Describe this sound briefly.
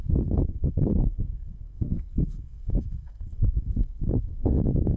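Wind buffeting the microphone in an open wooden rowboat on a lake, in strong irregular low gusts, with water noise around the boat.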